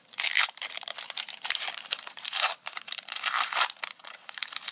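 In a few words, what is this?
foil wrapper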